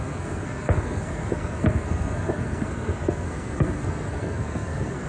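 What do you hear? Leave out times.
Distant aerial firework shells bursting: about a dozen sharp bangs at irregular intervals, some close together in pairs. Under them runs a steady low rumble.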